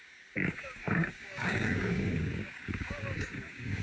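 Skis scraping on packed snow as a skier pushes off: two sharp scrapes about half a second and a second in, then a steady rumbling slide downhill, with wind rumbling on a helmet-mounted action camera's microphone.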